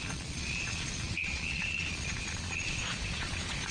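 Small kindling fire of split wood and feather sticks burning, with faint crackling and occasional sharp pops, over faint, intermittent insect chirping.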